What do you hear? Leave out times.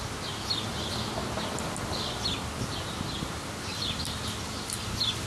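Honey bee swarm buzzing with a steady low hum.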